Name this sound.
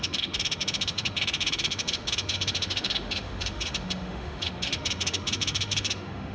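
bulbul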